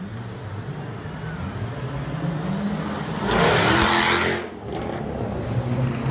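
A car's engine rising in pitch as it accelerates toward the listener. It passes close by about three and a half seconds in with a loud rush of engine and tyre noise that cuts off sharply as it goes past. A second car's engine then builds as it approaches.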